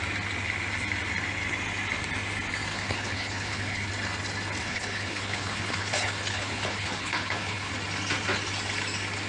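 Aquarium filter and aeration equipment running: a steady low hum under a constant fizzing of water and bubbles, with a few faint clicks.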